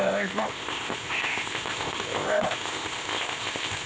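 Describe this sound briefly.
Rain falling.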